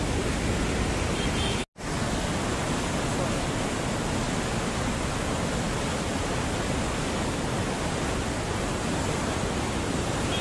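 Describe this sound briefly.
Floodwater being released through the open gates of a river barrage: a loud, steady rush of churning water.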